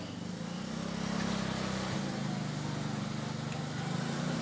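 A steady low machine drone with a few even pitch lines, and a sharp metallic clink right at the start.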